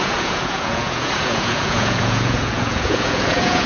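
Fast-flowing river water rushing steadily, with wind noise on the microphone.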